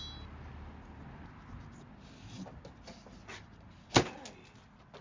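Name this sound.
knife on cardboard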